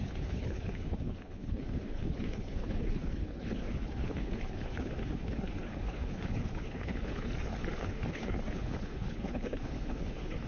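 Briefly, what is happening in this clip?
Mountain bike tyres rolling fast over a gravel forest track, a steady rumble full of small crackles and rattles from the stones, with wind buffeting the handlebar camera's microphone.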